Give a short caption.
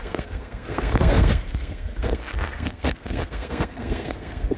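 Wind buffeting the phone's microphone outdoors by the sea.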